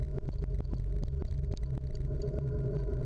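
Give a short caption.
Street traffic at a city intersection, cars passing, under a heavy low rumble with scattered small clicks.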